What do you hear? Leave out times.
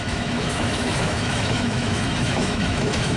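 Passenger train rolling along the track, heard from an open window of one of its own coaches: a steady rumble of wheels and running gear.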